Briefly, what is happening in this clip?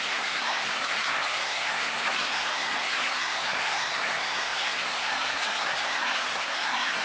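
Steady, even hiss of noise that does not change.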